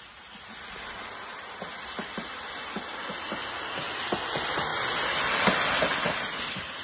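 Deep dry leaf litter rustling and crackling as a mountain bike ploughs through it, a steady hiss full of small crackles that grows louder as the rider comes closer, loudest about five and a half seconds in, then easing.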